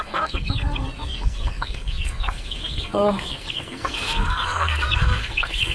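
Native chicks peeping continuously in rapid, high, falling cheeps. A mother hen gives one short cluck about halfway through.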